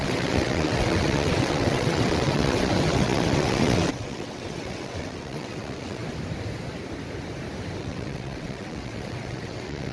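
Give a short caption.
Ocean surf breaking on rocks, a steady rushing wash with some wind.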